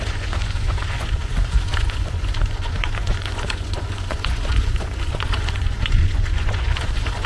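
Wind buffeting the microphone as a steady low rumble, with irregular small crunches and clicks of gravel on a dirt path as it is travelled over.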